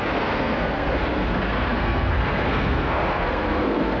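Su-57 fighter jet's twin engines at full afterburner during a takeoff climb, a steady jet noise.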